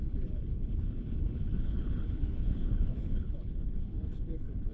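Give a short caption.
Wind from a paraglider's flight rushing over a selfie-stick action camera's microphone: a loud, steady low rumble.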